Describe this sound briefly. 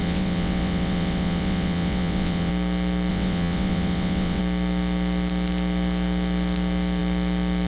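Steady electrical mains hum, a buzz of many even overtones, with a light hiss underneath and no change throughout.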